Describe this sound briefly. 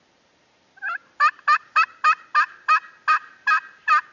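A run of turkey yelps.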